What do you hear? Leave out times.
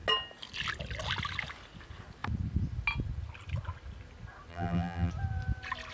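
Water poured from a glass pitcher into a drinking glass and a glass mixing bowl.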